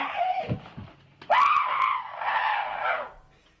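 A person screaming in a high, strained voice: a short scream at the start, then a longer one beginning about one and a half seconds in and lasting nearly two seconds.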